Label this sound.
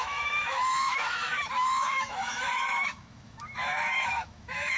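goose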